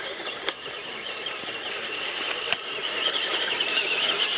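Electric motor and gear train of a scale RC crawler truck whining as it climbs, the pitch wavering with the throttle and getting louder over the last couple of seconds. Two short sharp clicks come under a second in and just under three seconds in.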